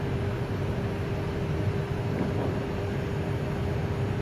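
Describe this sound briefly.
Airbus A319 cockpit noise while taxiing on one engine.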